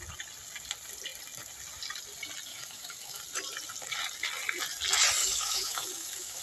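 Turmeric-coated fish pieces frying in oil in a steel wok over a wood fire: a steady sizzle with scattered crackles and spits, swelling louder for about a second around four and a half seconds in.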